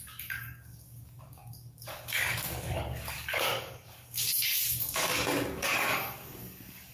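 Soapy water sloshing and splashing in a basin as a plastic toy truck is swished through it, in several short surges starting about one and a half seconds in.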